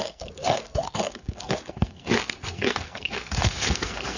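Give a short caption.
Crunching and chewing of Takis Intense Nacho rolled tortilla chips close to the microphone: a steady run of sharp, crisp crunches.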